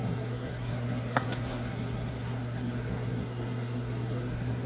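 Steady low machine hum, with one light click about one and a half seconds in as small wooden pieces are handled.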